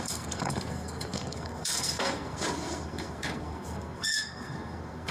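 Sharp clicks and metal knocks of a fire hose coupling and intake fittings being handled at a fire engine's pump panel, with one short high squeak about four seconds in.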